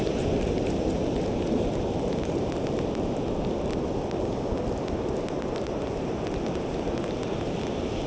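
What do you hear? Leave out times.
Wind buffeting the microphone over the steady rush of surf washing up a beach, swelling and easing slowly, with a few faint clicks.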